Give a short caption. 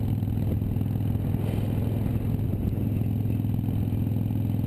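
Harley-Davidson V-twin motorcycle engine running steadily at cruising speed.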